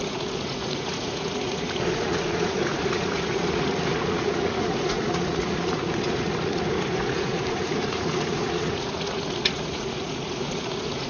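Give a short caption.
Battered chicken deep-frying in large pots of hot oil, the oil sizzling and crackling steadily.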